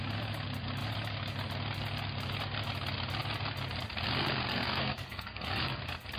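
An engine running steadily, with a low hum under a rushing hiss that grows louder about four seconds in and again near the end.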